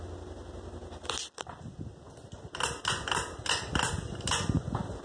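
Steady low hum of a Home Depot Clarkston 44-inch ceiling fan running. From about one and a half seconds in it is broken by a quick series of sharp clicks and knocks, louder than the fan.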